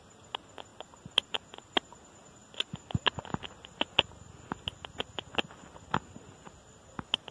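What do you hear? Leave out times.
Agouti gnawing and cracking open rubber tree seeds: faint, irregular sharp cracks and clicks, coming in quick clusters at times.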